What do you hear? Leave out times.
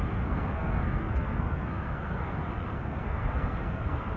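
Airbus A350 jet engines (Rolls-Royce Trent XWB) running at low taxi power as the airliner turns onto the runway.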